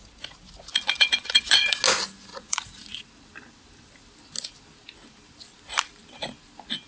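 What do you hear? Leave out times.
Metal tools and bolt hardware clinking while the nuts of a driveshaft flex disc are undone by hand with a wrench.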